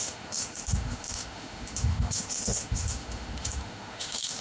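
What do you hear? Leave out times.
Plastic wrapper of a chewing-gum packet crinkling in short, irregular crackles as it is snipped open with scissors and unwrapped, with a few soft handling bumps.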